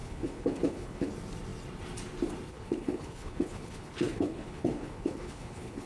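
Dry-erase marker writing on a whiteboard: an irregular run of short squeaks and taps as the letters are drawn.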